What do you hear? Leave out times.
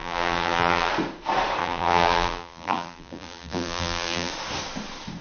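Roll of flooring underlayment being unrolled and pushed out across the subfloor: a rustling, sliding rub that comes in about three long swells.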